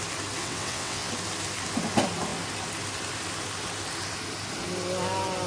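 Chopped greens, onion and tomato sizzling in a frying pan with a steady hiss as they are stirred. A utensil knocks once sharply against the pan about one and a half seconds in.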